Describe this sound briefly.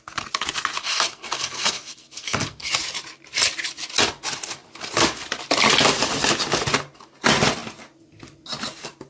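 Cardboard phone packaging and plastic wrap being handled.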